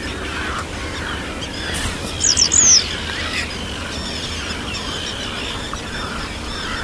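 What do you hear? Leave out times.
Wild birds calling and singing.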